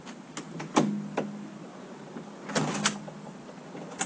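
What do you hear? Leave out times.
Irregular sharp taps and knocks over a steady hiss.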